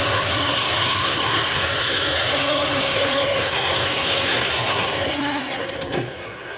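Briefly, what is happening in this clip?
Hardinge toolroom lathe running.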